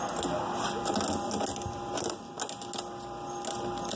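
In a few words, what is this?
enclosure door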